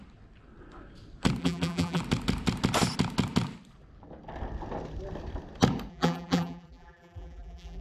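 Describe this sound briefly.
Airsoft rifle firing: a short rapid burst.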